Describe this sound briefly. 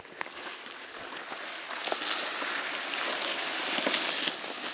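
Sled sliding over packed, crusty snow.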